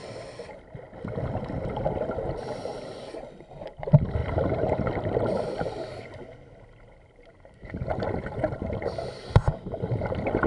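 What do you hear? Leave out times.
Scuba diver breathing through a regulator, heard through the action camera's waterproof housing.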